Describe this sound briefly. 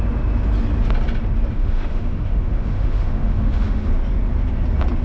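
City bus driving along a winter road: steady low engine and road rumble with frequent rattles and clicks.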